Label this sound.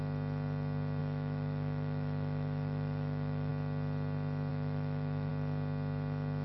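mains hum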